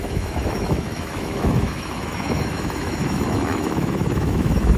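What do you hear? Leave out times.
Sikorsky UH-60 Black Hawk helicopter's twin turboshaft engines and main rotor running at flight power, a dense rushing noise with a steady high turbine whine, as it lifts off and hovers low.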